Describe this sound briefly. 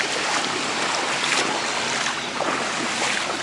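Floodwater sloshing and splashing around people wading on a flooded road, with wind on the microphone.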